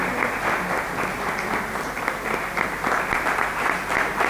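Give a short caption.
Audience applauding, with several sharp individual claps standing out close by.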